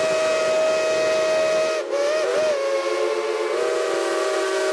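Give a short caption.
Whistles of five geared steam locomotives (Shays and a Climax) blowing together, a chord of several steady overlapping tones.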